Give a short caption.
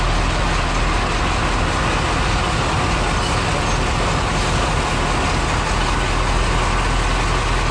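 Hymek diesel-hydraulic locomotive's Maybach engine running steadily close by with a deep, even throb.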